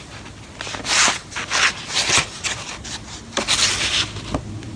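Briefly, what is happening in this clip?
Pages of a picture book being handled and turned: soft, scattered paper rustles.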